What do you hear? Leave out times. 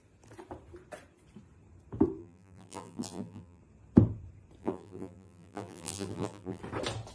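Irregular thumps and scuffles of a cat leaping, landing and pouncing on a rug, with scrabbling and rustling between the landings.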